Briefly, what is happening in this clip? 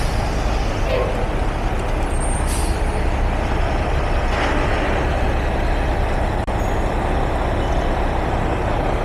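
Road traffic on a busy city street: vehicles passing steadily.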